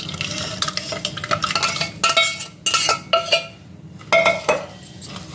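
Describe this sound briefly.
A steel spoon scraping and clinking against a stainless-steel mesh strainer and bowl as thick mashed bael pulp is pressed through the mesh.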